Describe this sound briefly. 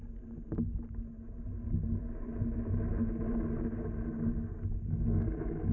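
Underwater sound through a submerged GoPro Hero 4 Session: a low rumble of water noise with a steady hum and scattered clicks and knocks.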